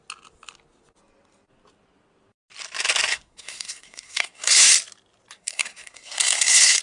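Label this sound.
candy wrapper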